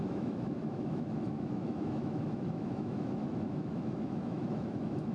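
Steady cabin noise of a Boeing 747-400 airliner in cruise: an even, loud rumble of engines and airflow heard from inside the cabin.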